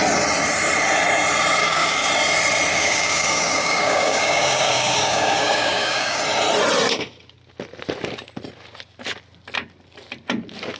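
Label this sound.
torch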